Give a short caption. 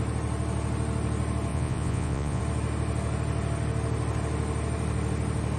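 Portable car baler's hydraulic power unit running at a steady drone while its grapple arm works.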